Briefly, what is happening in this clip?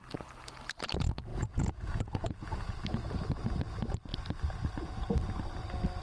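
Water heard through a camera microphone that has gone underwater.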